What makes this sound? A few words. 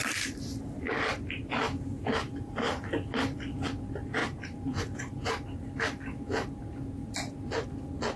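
chewing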